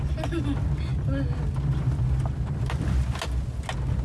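A car cabin on a rough dirt road: the engine and tyres give a steady low rumble, and every so often there is a sharp click or rattle as the car jolts over the uneven surface.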